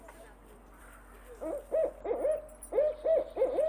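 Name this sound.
bird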